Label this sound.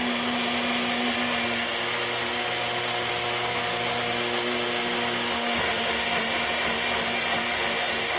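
blender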